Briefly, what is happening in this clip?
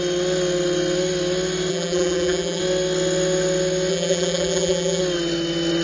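Electric drive motor and propeller of a Robbe Seawolf radio-controlled model submarine whining steadily underwater. The pitch shifts with the throttle.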